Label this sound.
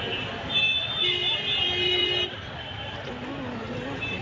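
car horn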